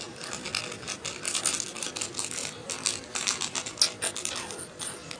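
Plastic seasoning sachet crinkling and rustling in the fingers as it is squeezed and shaken empty over a glass bowl, fried shallots spilling out. Quick irregular scratchy crackles that die away near the end.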